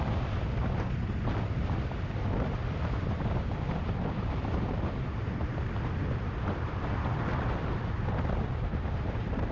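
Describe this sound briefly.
Loud, steady wind rumble buffeting the microphone of a camera on a bicycle descending a highway at speed.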